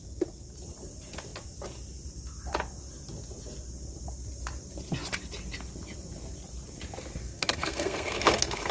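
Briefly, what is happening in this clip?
Bundles of burning wooden matchsticks crackling, with scattered sharp pops.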